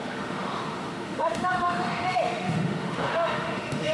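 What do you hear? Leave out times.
Indoor volleyball rally in a large hall.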